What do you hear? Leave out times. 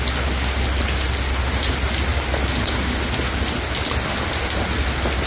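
Rain pattering on a surface: a steady hiss dotted with many small, sharp drop impacts, over a steady low hum.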